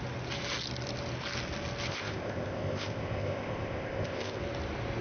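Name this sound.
footsteps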